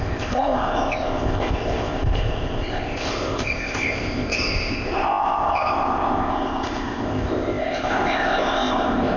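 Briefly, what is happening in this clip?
Badminton rackets hitting a shuttlecock in a rally.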